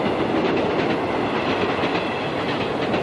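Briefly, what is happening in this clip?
Electric commuter train running along the track with the clickety-clack of its wheels over the rail joints.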